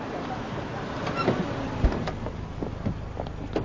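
Steady street and traffic noise, with a short high chirp a little over a second in, a single dull thump about two seconds in, and a few light clicks after it.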